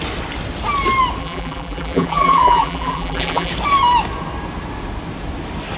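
An animal making four short mewing calls, each holding a steady pitch and then dropping at the end, over a steady background hiss.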